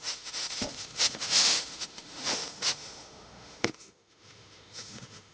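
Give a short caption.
Puzzle pieces being handled and set down against each other on carpet: scattered light clicks and knocks.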